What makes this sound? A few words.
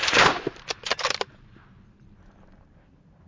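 rifle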